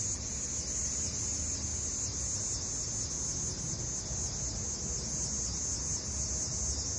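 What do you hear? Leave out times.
Summer insect chorus.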